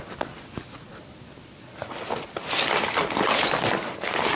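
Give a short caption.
Gear being handled up close: scattered clicks and knocks.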